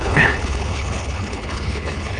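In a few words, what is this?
wind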